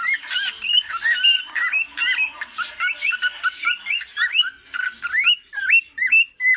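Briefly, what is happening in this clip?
Cockatiels whistling.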